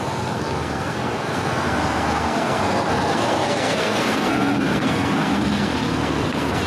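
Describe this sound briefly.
Road traffic noise.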